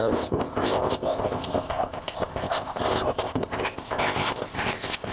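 Close-miked slurping of a mouthful of spicy instant noodles, then wet chewing and mouth smacking: a dense, uneven run of clicky, wet mouth sounds.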